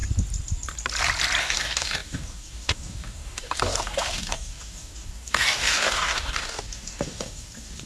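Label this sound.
water splashing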